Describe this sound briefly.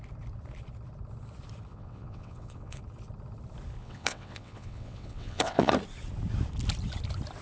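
Plastic Shappell ice-fishing sled sliding over the ice, a steady low scraping rumble.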